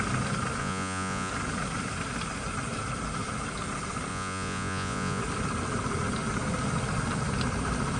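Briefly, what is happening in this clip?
Model British Railways Class 08 diesel shunter running slowly along the layout track.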